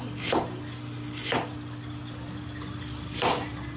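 Chef's knife slicing fresh ginger on a plastic cutting board: four separate knife strokes knocking against the board, irregularly spaced, the last about three and a half seconds in.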